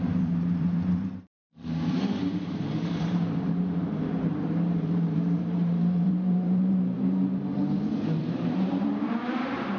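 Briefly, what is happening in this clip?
Straight-piped Lamborghini Murcielago LP640's V12 running loud and revving up in rising pulls.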